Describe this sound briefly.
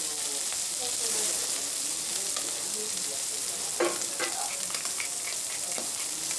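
Abalone, tiger prawns and snow peas sizzling steadily on a hot teppanyaki iron griddle.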